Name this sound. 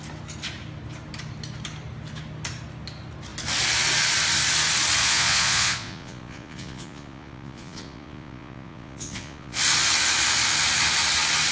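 ratchet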